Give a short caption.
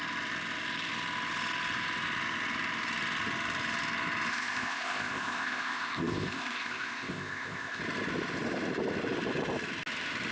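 Single-cylinder diesel engines of two-wheel walking tractors running steadily while hauling trailers loaded with rice sacks through a muddy paddy, with irregular low surges that rise and fall.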